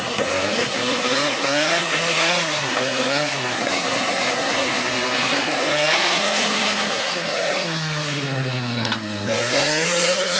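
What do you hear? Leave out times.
Turbocharged tractor engine revving hard.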